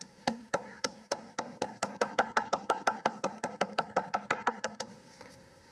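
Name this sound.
hammer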